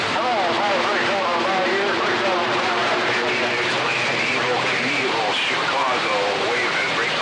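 CB radio speaker on channel 28 receiving long-distance skip: steady band static and hiss with faint, garbled voices coming through underneath. A steady buzzing tone runs from about half a second in for about three seconds.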